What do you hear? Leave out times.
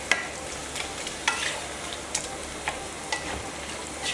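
Grated pineapple sizzling and simmering in its own juice in a nonstick wok over a medium-to-low flame. It is stirred with a wooden spatula that gives irregular scrapes and taps against the pan.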